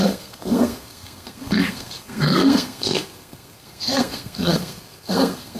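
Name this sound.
dog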